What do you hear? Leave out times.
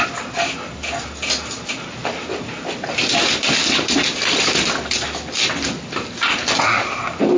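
An English bulldog and a Yorkshire terrier at play, making short high-pitched vocal sounds again and again.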